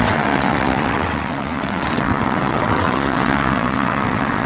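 Road traffic: cars driving past close by, with steady engine and tyre noise.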